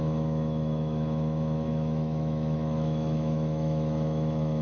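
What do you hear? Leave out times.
Boat engine running at a steady speed with a constant pitch.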